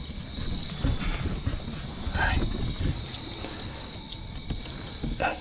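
A steady, high-pitched insect trill, with low rustling and handling noise beneath it.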